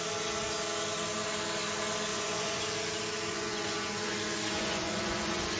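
DJI Mavic Pro quadcopter hovering, its propellers giving a steady buzzing hum made of several steady tones over a hiss. The tones shift to a different set about four and a half seconds in.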